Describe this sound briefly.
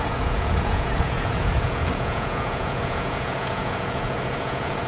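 Open-air ambience.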